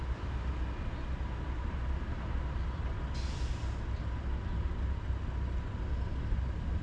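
Road traffic at a busy city intersection: a steady low rumble of vehicles, with one short hiss about three seconds in.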